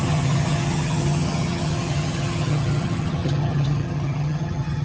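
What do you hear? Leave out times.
Ford Mustangs driving past one after another, their engines and exhausts loud and rumbling.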